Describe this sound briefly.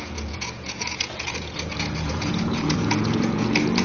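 Ferret claws scrabbling on wire cage bars.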